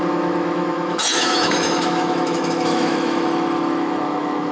Museumsplatz, Wien, Austria - Jean Tinguelys Méta-Harmonie Sculpture at MUMOK [Recorded Nov, 2013]
Audio recording of Jean Tinguely's sound sculptrure Méta-Harmonie (Build 1978) - located in the usbelevel of the MUMOK museum in Vienna, AU.
Méta-Harmonie is a three-part machine-sculpture build of various found objects, 3 electric motors, 236.22 inch x 114.17 inch x 59.06 inch.
Recorded using Zoom H2n handheld recorder, placed in the middle of the sculpture. Recorded in surround mode and later matched to stereo recording.
19 November 2013, ~16:00